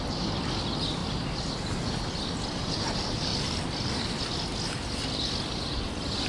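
Steady outdoor ambience: a low, even rumble with a continuous high-pitched buzzing chorus of insects over it.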